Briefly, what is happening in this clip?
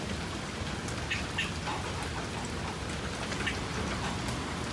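Squirrel chirping.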